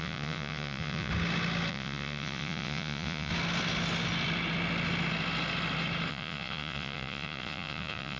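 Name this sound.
tractor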